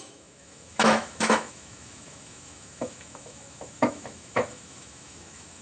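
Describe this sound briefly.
Sharp metal clanks and knocks as a Honda CM125T's clutch cover is handled and pressed back onto the engine case, with about eight separate knocks spread unevenly.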